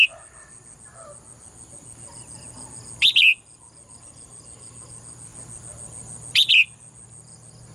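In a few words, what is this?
bulbul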